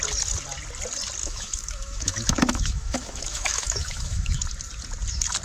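Water from a garden hose trickling and splashing into a basin as mussels are rubbed and rinsed by hand, with scattered sharp clicks.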